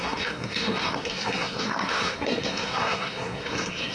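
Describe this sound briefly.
French bulldog puppies licking and lapping soft food from silicone lick mats: a quiet, irregular run of small wet smacks and clicks.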